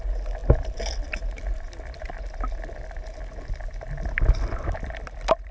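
Water rushing and gurgling around a submerged camera, with a steady low rumble and a faint steady hum underneath, and three sharp knocks.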